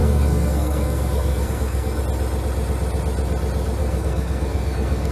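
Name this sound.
truck engine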